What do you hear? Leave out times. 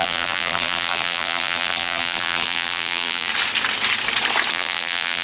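Mitsubishi Pajero crawling slowly through deep mud, its tyres churning wet mud and stones in a dense, steady crackling hiss.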